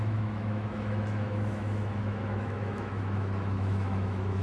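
Steady low mechanical hum, with a constant deep tone and a fainter one above it, over a wash of city traffic noise.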